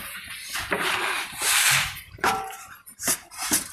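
Wooden knocks from a long wooden pounding pestle at a floor mortar, a scraping swish, and a short ringing clink of a steel plate, as pounded rice powder is handled. There are several separate knocks.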